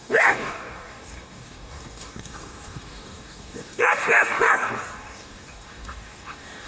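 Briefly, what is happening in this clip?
Dogs barking in short, sharp bursts during rough chasing and wrestling play.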